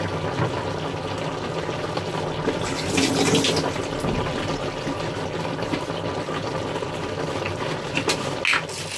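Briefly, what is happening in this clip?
Steady simmering of vegetables in a stainless steel pan, with a few light clicks.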